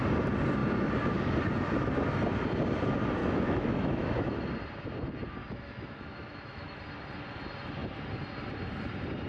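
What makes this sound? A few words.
airplane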